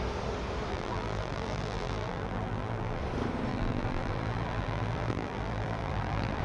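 Motorcycle engine running steadily amid road and traffic noise in slow traffic.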